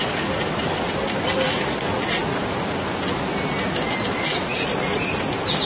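Small craft scissors snipping through thin cardstock, a few faint separate snips while a leaf shape is cut out freehand. From about halfway, a bird chirps faintly in the background in a run of short, high, falling notes.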